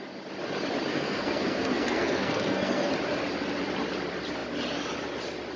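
Heavy engine-driven machinery running: a steady mechanical rumble that swells about a second in and slowly fades.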